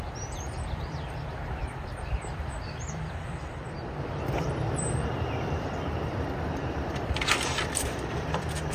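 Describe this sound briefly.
Outdoor ambience: small birds chirping now and then over a steady low rumble.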